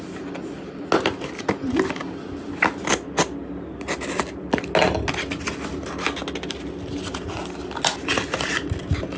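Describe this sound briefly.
Packaging and a small cardboard box being handled and opened.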